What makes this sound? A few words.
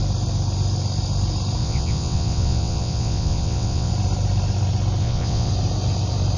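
ambient noise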